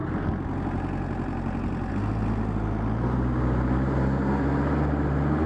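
The Finn T90 hydroseeder's engine running steadily. About two seconds in, its note steps up and gets slightly louder as the clutch is engaged to drive the hose pump.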